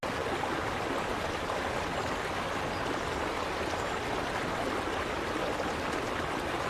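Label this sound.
aquarium water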